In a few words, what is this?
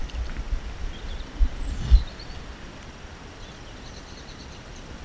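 microphone noise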